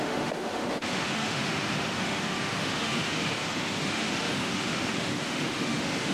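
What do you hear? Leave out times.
Ocean surf on a beach mixed with wind on the microphone.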